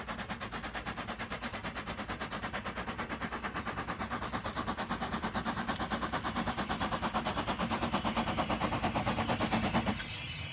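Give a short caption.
Small industrial steam locomotive working under steam, its exhaust beats coming rapidly and evenly and growing louder as it approaches.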